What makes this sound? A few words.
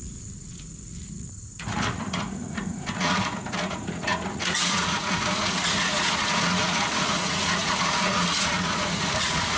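cement mixer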